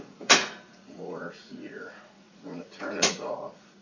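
Two sharp clicks, about two and a half seconds apart, with low, indistinct voices between them.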